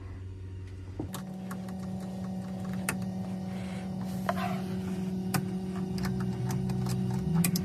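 Wing nuts on a boat's air-conditioning seawater strainer being unscrewed by hand: scattered metal clicks and taps. Under them a steady hum starts about a second in.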